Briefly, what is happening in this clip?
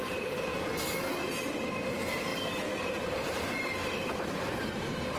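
Intermodal freight train's double-stack well cars and trailer flatcars rolling past on the rails. A steady, loud rumble of wheels on rail with a constant whine running through it and scattered clicks.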